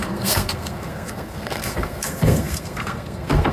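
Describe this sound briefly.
Shovels scraping and digging into loose soil.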